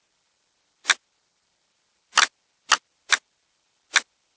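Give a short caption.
Computer mouse and keyboard clicks at irregular intervals, some in quick pairs like double-clicks, with dead silence between them.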